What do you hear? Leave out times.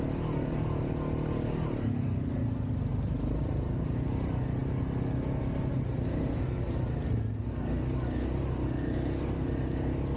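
ATV engine running steadily as the quad is ridden, its pitch shifting a little from moment to moment.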